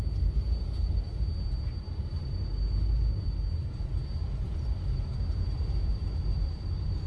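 Car interior noise while driving slowly: a steady low rumble of the engine and the tyres rolling on an unpaved road, heard from inside the cabin, with a faint steady high whine over it.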